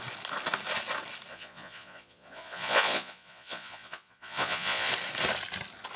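Plastic bubble wrap crinkling and rustling as a small bubble-wrap pouch is handled and opened, in irregular bursts with short lulls.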